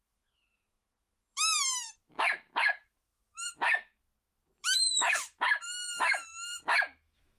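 A Yorkshire terrier yapping in a run of short, high barks, mixed with high-pitched squeaks, starting about one and a half seconds in.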